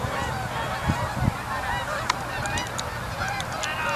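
A flock of geese honking as they fly, many short calls overlapping one another.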